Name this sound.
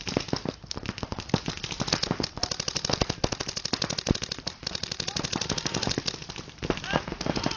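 paintball marker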